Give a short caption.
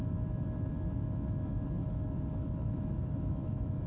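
Boeing 737-600's CFM56-7B turbofan engines at takeoff power, heard inside the passenger cabin: a loud, steady deep rumble with several steady whining tones above it, as the jet rolls down the runway and climbs out.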